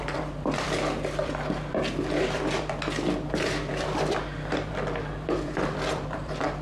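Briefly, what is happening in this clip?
Spatula scraping and knocking against the sides of a bowl while folding a thick whipped-cream ice cream mix with crushed Oreo cookies, in irregular strokes with a few sharper knocks.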